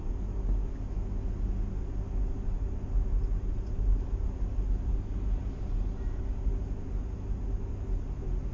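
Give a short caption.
Steady low rumble of a vehicle's engine and road noise heard from inside the cab while driving at an even pace.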